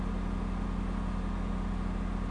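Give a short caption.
An engine idling steadily: a constant low drone with an even hum.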